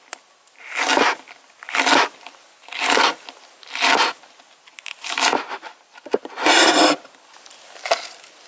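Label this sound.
cleaver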